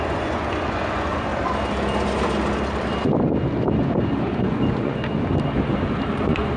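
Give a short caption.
Steady hum of a motor vehicle's engine running.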